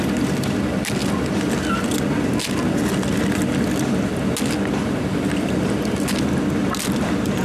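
A steady low motor drone, with scattered sharp clicks and knocks.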